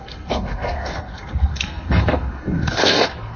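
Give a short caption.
Close-miked eating sounds of a person eating spicy braised fish: lip smacks, small wet clicks and chewing.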